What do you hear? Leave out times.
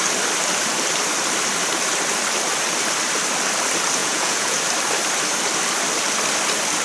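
Small forest stream rushing over rocks in a low cascade: a steady, even rush of water.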